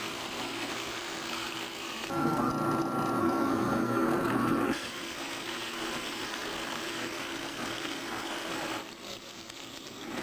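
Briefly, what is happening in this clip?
Drill press running, with a Forstner bit boring large holes through plywood: a steady motor hum under cutting noise that swells and eases several times as hole after hole is bored. In the first part.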